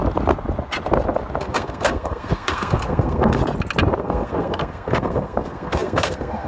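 Wind buffeting the microphone, with a rapid string of clicks and rustles as wiring inside an HVAC unit's control cabinet is handled.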